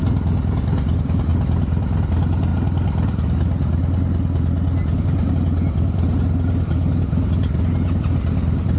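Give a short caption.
Harley-Davidson Softail Heritage Classic's V-twin engine and exhaust running steadily.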